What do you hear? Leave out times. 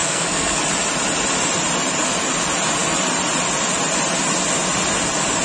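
Robowash 180 Eco Smart touchless car wash's drying blowers running: a steady, loud rush of air with a high hiss. This is the drying stage, the last stage of the wash, blowing water off the car.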